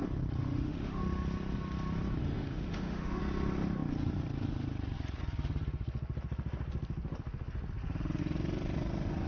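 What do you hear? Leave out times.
Off-road vehicle's engine running while being ridden, its pitch rising and falling with the throttle.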